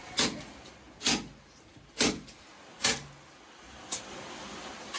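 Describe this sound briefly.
Machete chopping a dry stick of firewood.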